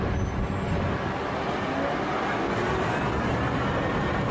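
Street traffic noise: a motor vehicle's engine and tyres going by, growing gradually louder.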